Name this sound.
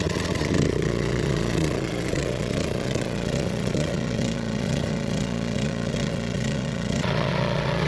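small engine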